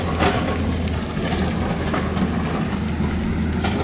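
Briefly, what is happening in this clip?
Hydraulic excavator diesel engines running steadily at a low drone, with irregular clanks and knocks of rock being worked.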